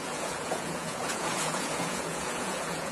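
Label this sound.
water splash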